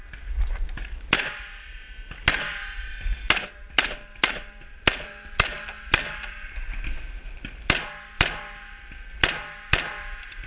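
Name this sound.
rifle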